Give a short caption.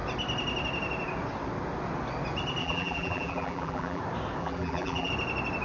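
White-throated kingfisher calling from a perch.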